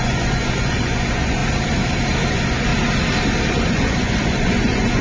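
Indian Railways passenger coaches rolling past on the track as the express pulls out, a steady low rumble mixed with the hiss of heavy rain.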